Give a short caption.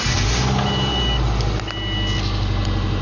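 A 2005 Subaru Forester's dashboard warning chime beeps repeatedly.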